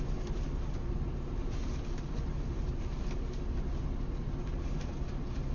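Steady low background hum, with a few faint rustles of deco mesh and ribbon loops being spread apart and fluffed by hand.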